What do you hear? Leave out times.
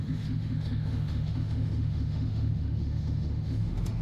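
A 1960s Cadillac's V8 engine running at idle, a steady low rumble with an even pulse. The car has an exhaust rattle from a loose flange on the Y-pipe.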